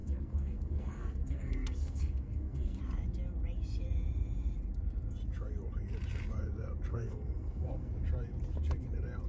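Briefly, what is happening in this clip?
Car driving along a paved road, heard from inside the cabin.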